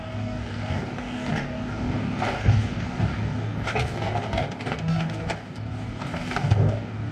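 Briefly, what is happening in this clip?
Excavator bucket and hydraulic thumb tearing into a building's metal roof: repeated cracking and crunching of roof panels and the structure beneath, over the excavator's diesel engine running steadily.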